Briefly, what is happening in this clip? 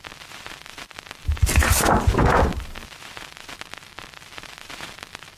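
Office printer feeding out a printed page.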